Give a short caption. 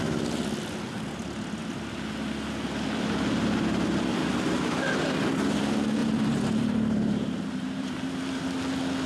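A procession of air-cooled Volkswagen Beetles and Transporter buses driving past one after another. Their flat-four engines swell and fade as each car passes.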